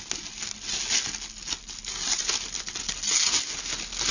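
Plastic shrink-wrap film being pulled and peeled off a box, crinkling and tearing in irregular crackles, louder near the end.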